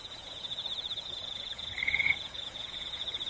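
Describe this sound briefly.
Insects trilling steadily in a high, pulsing chorus.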